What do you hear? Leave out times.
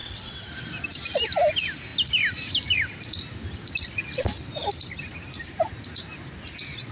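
Grey francolins giving soft, scattered calls and chirps, with odd clicks.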